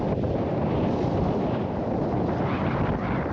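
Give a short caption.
Strong wind buffeting the microphone over the rush of seas breaking and hissing along a sailboat's hull in rough water, swelling several times as waves pass.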